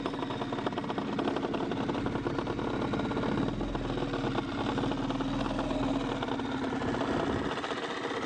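Small tiller-steered outboard motor on an inflatable dinghy, running steadily in gear and pushing the boat along.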